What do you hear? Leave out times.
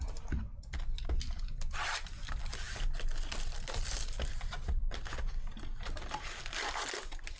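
Foil trading card pack crinkling and tearing as it is handled and ripped open by hand.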